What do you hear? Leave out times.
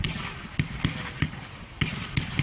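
'21st Century Barrage' consumer firework cake firing shot after shot: a rapid, irregular run of sharp pops and thuds as stars and comets leave the tubes.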